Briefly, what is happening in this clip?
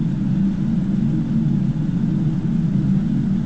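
Pontoon boat's outboard motor running steadily under way, a loud even low drone.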